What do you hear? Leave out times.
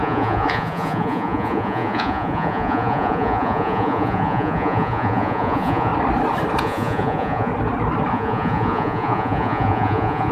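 Steady background hum and hiss, with a few faint light clicks as wooden ice-cream sticks are handled and set down on a paper worksheet.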